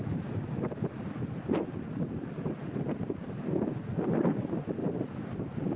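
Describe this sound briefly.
Steady roar of a large waterfall, with gusts of wind buffeting the microphone.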